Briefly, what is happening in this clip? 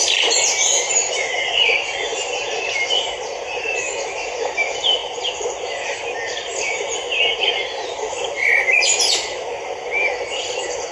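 Small songbirds chirping repeatedly, with louder bursts of calls a few times, over the steady rush of a shallow stream running over stones.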